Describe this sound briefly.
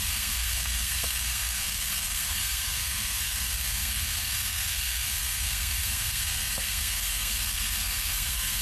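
Food sizzling steadily in a frying pan on a portable single-burner camp stove.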